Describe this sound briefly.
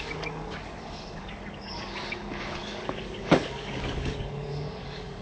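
Scattered bird chirps over a steady low hum.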